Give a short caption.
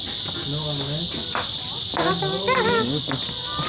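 Steady high-pitched chorus of insects, with a few sharp clicks.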